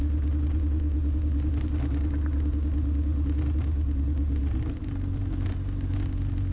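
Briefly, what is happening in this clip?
A road vehicle on the move: a steady low engine and road rumble.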